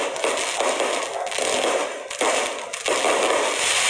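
Fireworks battery (multi-shot cake) firing a rapid run of shots with hissing, crackling bursts, each a fraction of a second to about a second apart. The shots are loudest near the end, then stop suddenly.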